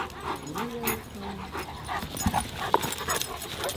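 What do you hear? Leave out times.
Two Cane Corsos playing quietly, with quick panting breaths and no barking or growling.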